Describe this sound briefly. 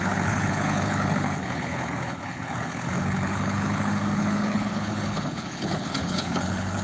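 JCB 3DX backhoe loader's Kirloskar diesel engine running loudly.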